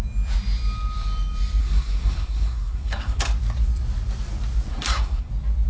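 Two sharp clicks about three seconds in and a short scrape about five seconds in, from something being handled, over a steady low hum.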